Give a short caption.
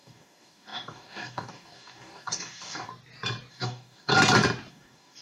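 Hand tools and small metal parts clinking and knocking against an orange juicer's plastic housing during reassembly: irregular clicks and taps.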